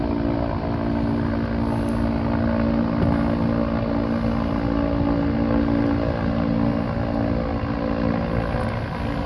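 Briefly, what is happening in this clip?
MetLife blimp's propeller engines droning overhead.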